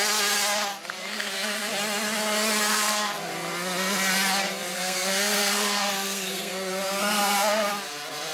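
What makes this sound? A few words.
motocross bike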